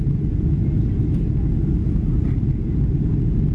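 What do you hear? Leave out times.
Steady low drone of a jet airliner's engines and rushing air, heard inside the passenger cabin during the climb after takeoff.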